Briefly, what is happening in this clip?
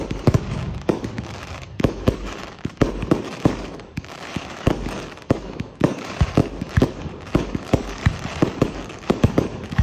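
Aerial fireworks bursting in a rapid, continuous barrage.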